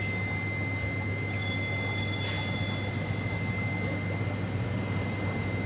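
Steady hum and hiss with a constant low hum and a thin, steady high-pitched whine.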